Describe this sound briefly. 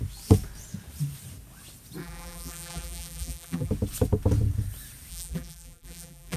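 Two grapplers moving on foam mats.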